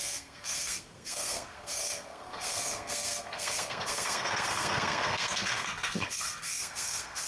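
Aerosol spray can of matte black wheel paint hissing in short, quick bursts, with a longer, louder spray about four and a half seconds in. A few light knocks near the end.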